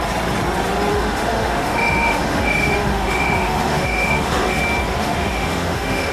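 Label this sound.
forklift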